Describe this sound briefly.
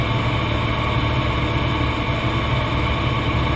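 Cessna 182's piston engine and propeller running at a steady setting, a constant drone heard from inside the cockpit.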